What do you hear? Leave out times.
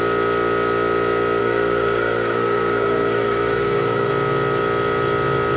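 Old two-stroke chainsaw engine running steadily at a constant speed. The owner suspects an air leak, or that the saw is not yet fully pressurized with fuel.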